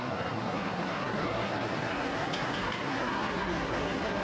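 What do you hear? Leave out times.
Road traffic: lorries and cars passing, with the running of heavy diesel lorry engines over steady tyre noise.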